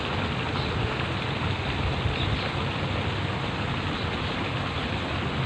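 Steady rushing outdoor noise of wind and flowing river water, even throughout, with a faint low hum underneath.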